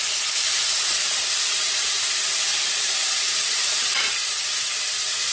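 Pork sizzling as it fries in a pan, a steady hiss, with one sharp knock about three and a half seconds in.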